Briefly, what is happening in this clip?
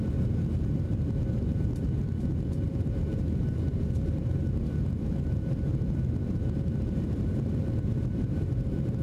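Boeing 737-700 cabin noise during the climb after takeoff: the CFM56-7B jet engines and rushing air make a steady, loud, low rumble with a faint steady whine on top.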